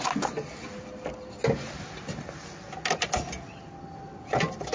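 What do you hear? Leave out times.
Irregular sharp knocks and clicks, sometimes several in quick succession, from handling and bumping objects close to a handheld phone.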